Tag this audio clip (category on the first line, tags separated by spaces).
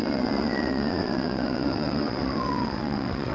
Sound effects > Vehicles
traffic public-transport tram city